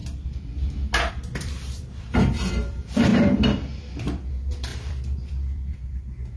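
Knocks and clatter of a metal frying pan being moved and set down on a gas stove's grate, with kitchen items handled; a few separate knocks, the loudest cluster about three seconds in, over a low steady hum.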